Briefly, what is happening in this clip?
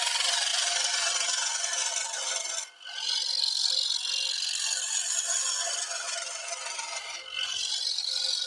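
Woodturning tool cutting the inside of a wooden bowl spinning on a lathe, a steady hiss of shavings being peeled off.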